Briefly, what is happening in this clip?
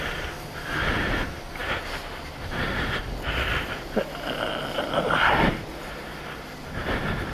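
High-pressure jet wash lance spraying water onto a motorcycle.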